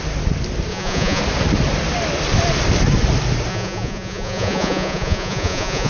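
Small waves breaking and washing onto a sandy beach, the surf swelling and easing every few seconds, with wind buffeting the microphone.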